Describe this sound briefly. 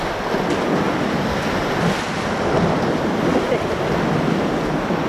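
Whitewater rapids rushing and splashing close around a kayak as it runs through breaking waves. Steady loud rushing.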